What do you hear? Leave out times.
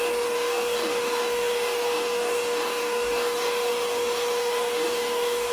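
Small clicks and taps of hand soldering on a circuit board: tip and wire touching the board a few times.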